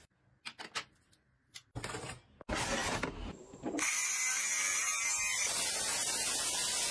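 For about four seconds there are scrapes and knocks as a cleaver blade slits the tape on a cardboard box. Then an electric fabric shaver (lint remover) switches on and runs steadily on a knit sweater, a motor hum with a high whine and hiss.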